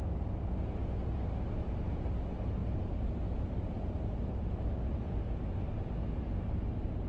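Steady engine and road noise inside a Mercedes truck cab while driving, mostly a low rumble.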